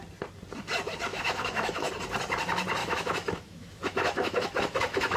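Plastic packet crinkling and rustling as it is handled in the hands, in two stretches with a short lull a little past the middle.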